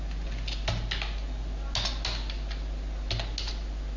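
Computer keyboard being typed on: scattered keystroke clicks in small clusters, with a steady low hum underneath.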